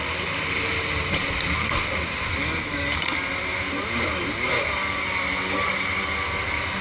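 Kawasaki X2 stand-up jet ski's two-stroke engine running and revving up and down through a turn, with water spray and wind on the helmet microphone. A couple of sharp knocks come about one and a half and two and a half seconds in.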